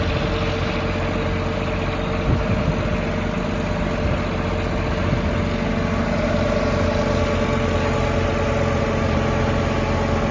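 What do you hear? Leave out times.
Vintage tractor engine running under load on a PTO dynamometer.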